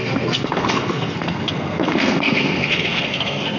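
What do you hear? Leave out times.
Tennis rally on a hard court: racquets striking the ball back and forth, with sneakers squeaking and feet scuffing as the players run and lunge.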